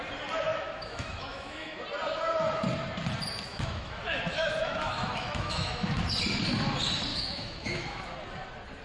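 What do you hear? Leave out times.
Basketball game in a gymnasium: a basketball dribbling on the hardwood floor among the shouts and chatter of players and spectators, echoing in the hall.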